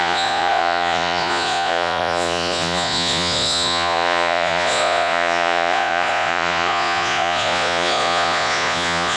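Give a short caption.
Basketball being dribbled on a hardwood gym floor during a game, over a continuous hubbub of indistinct voices from players and spectators.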